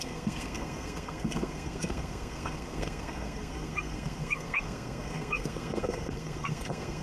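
Newborn Belgian Malinois puppies giving short, high squeaks, five or six of them starting about halfway through, among scattered soft knocks and rustles of the mother moving on cardboard.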